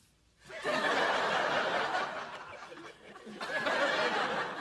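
Sitcom studio audience laughing, breaking out about a second in, easing off, then swelling again near the end.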